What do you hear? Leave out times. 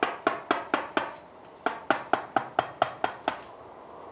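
A dummy mallet tapping a chisel into limestone, carving.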